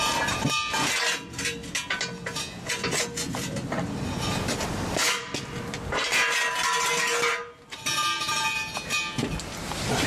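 Irregular metal clanks and knocks, some leaving a ringing tone, from a heavy truck brake drum being handled. The loudest clanks come about five and six seconds in.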